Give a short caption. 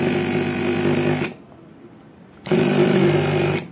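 Small 12-volt DC diaphragm pump motor humming in short runs.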